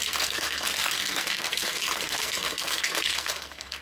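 Plastic shaker bottle of water and pre-workout powder being shaken hard, a fast, even rattling slosh that mixes the powder into the drink and tails off near the end.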